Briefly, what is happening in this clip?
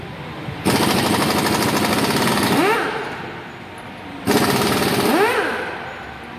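Pneumatic impact wrench hammering the wheel bolts loose, in four long bursts of rapid hammering with short pauses between them, where the tool's motor briefly whines up or down in pitch.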